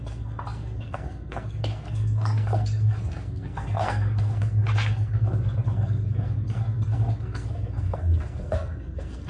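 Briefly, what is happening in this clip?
Pit bull-type dog chewing and tearing at a whole raw chicken: wet smacking and licking with irregular crunches and clicks, and a few louder cracks.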